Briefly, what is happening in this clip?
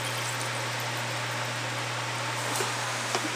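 Steady low hum with an even hiss, like a fan running.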